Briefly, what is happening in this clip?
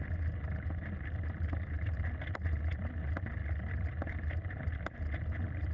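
Steady low rumble of wind and road noise on the microphone of a bike-mounted GoPro camera, while a bicycle rides along a paved road.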